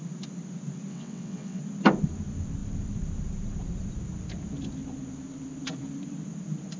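Catfish being landed in a landing net on a boat: one sharp impact about two seconds in as the net scoops the fish, followed by a couple of seconds of low rumbling. A steady low hum runs underneath.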